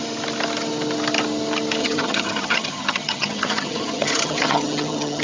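Light, irregular plastic clicks and taps as a screwdriver and gloved hands pry at and handle the plastic housing of a Zelmer Cobra 2010 vacuum cleaner during disassembly, with a faint steady hum underneath.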